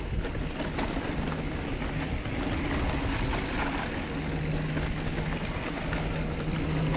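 Mountain bike running down a trail: steady rumble of tyres and wind on the microphone, with scattered rattles and knocks from the bike.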